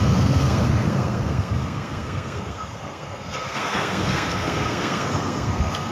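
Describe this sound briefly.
Sea surf breaking and washing over a boulder sea wall, with wind rumbling on the microphone.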